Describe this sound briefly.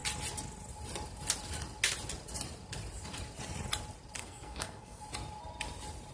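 Tarot cards being shuffled and handled by hand.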